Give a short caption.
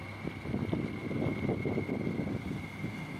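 Terex 860 backhoe loader's diesel engine running and revving as the machine drives and works its loader bucket in gravel, the engine note rising and falling with a steady high whine over it.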